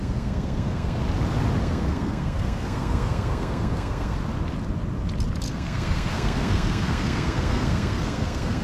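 Surf washing onto a pebble beach, with wind buffeting the microphone in a steady low rumble. A few faint clicks about five seconds in.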